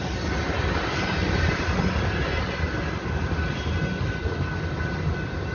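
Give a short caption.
Freight train tank cars rolling past on the rails.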